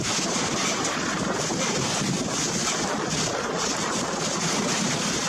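Storm wind and heavy rain making a loud, steady rushing, with gusts buffeting the microphone.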